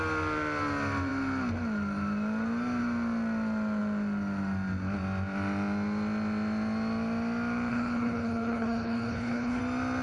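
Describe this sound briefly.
Road-racing motorcycle engine heard from an onboard camera at speed.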